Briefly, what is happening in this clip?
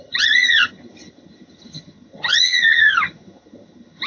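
Very young kitten mewing.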